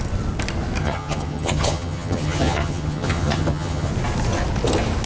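Scattered rustles, clicks and light knocks of school bags and belongings being picked up and handled as students pack up.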